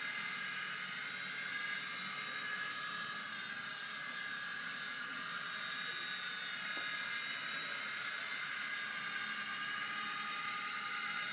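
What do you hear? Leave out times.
Gyro U6 remote-controlled toy helicopter's electric motors whining and rotor blades whirring steadily in flight.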